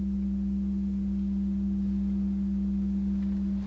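Organ holding a steady chord over a low bass note, released just before the end and dying away.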